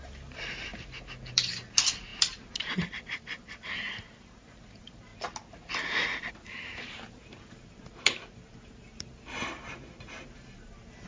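Short breathy puffs of an animal breathing hard, a few seconds apart, with a quick run of sharp clicks about one and a half to two and a half seconds in.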